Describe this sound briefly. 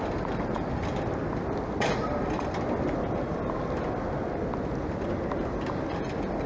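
Airport baggage trolley being pushed along.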